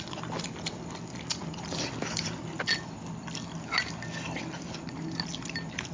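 Eating by hand: soft chewing and fingers working rice on plates, with two sharp clinks of a spoon against the raita bowl, about two and a half and about three and a half seconds in.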